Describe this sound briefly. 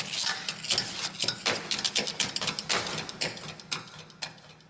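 Tap dancing.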